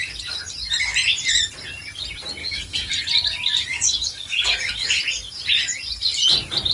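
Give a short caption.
A chorus of many small songbirds in an aviary, with dense overlapping high chirps and calls that go on without a break.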